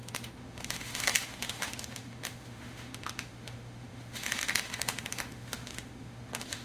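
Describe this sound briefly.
Small clear plastic bags of round diamond-painting drills crinkling as they are handled, in separate bursts, over a faint steady low hum.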